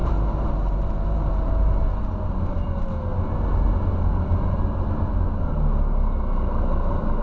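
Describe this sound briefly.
Interior ride noise of a Scania Citywide city bus with a ZF automatic gearbox driving along: steady low engine and road rumble.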